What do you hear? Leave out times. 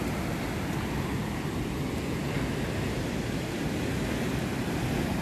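Ocean surf breaking and washing up a sandy beach in a steady rush of noise.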